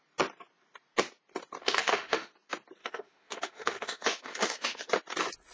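Cardboard advent calendar door being pried and torn open and a small wrapped chocolate pulled out: a run of irregular crackles and rustles, sparse at first and then dense.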